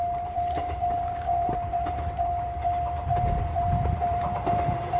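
Japanese railway level-crossing warning bell ringing at an even pace of about two dings a second. Under it, the low rumble of an approaching electric train grows in the second half.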